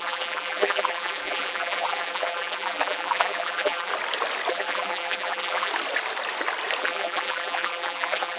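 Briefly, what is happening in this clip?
Shallow stream running steadily over rocks and stones, a continuous rush and babble of water.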